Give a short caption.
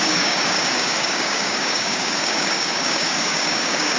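Fast-flowing flash floodwater rushing and churning, a steady rush with no letup, with a thin, steady high tone above it.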